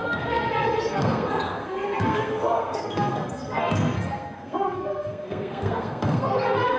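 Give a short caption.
Basketball being dribbled on a wooden sports-hall floor amid voices calling out, all echoing in the large hall.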